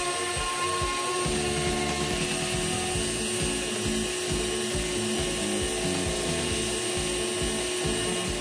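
Rotary tool on an MPCNC router spinning at steady high speed with a constant whine as its bit mills into a board. Underneath, lower motor tones keep shifting in pitch as the machine's stepper motors move the tool along the cut.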